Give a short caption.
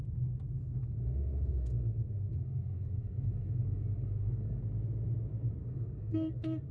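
Steady low rumble of a car driving on the road, heard from inside the cabin.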